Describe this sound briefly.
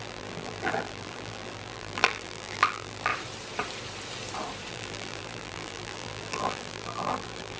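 Chopped button mushrooms sizzling steadily in oil in a frying pan, while a utensil stirs them and knocks and scrapes against the pan in short, irregular clacks.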